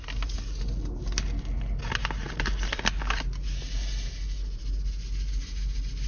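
Paper seed packet rustling and crinkling as celery seeds are tapped out of it onto a tray of seed compost. A quick run of small crackles and ticks fills the first half, then a soft steady hiss follows, over a low steady hum.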